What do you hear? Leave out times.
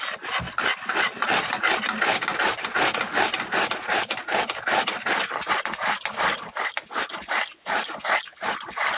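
Peeled bottle gourd being grated on a handheld metal grater.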